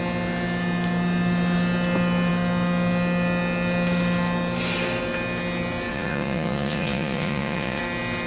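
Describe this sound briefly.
Electric facial cleansing brush buzzing steadily, its rotating brush head pressed against a lathered face, with faint scrubbing on the skin.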